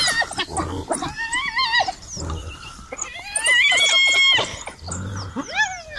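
Spotted hyenas and African wild dogs calling during a fight. The calls are high-pitched, wavering and falling squeals, the loudest and longest about halfway through, followed near the end by a short harsh rasp.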